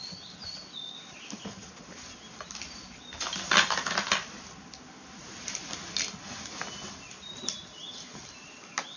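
Plastic toys being handled: a burst of clattering and rustling about three seconds in, with smaller knocks a little later. Short high sliding chirps come twice, near the start and again near the end.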